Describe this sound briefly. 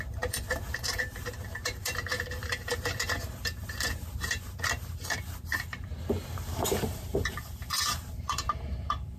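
Small metal chainsaw parts and hand tools clicking and clinking irregularly as a Holzfforma 372XP chainsaw is assembled by hand, with its muffler and bolts being fitted.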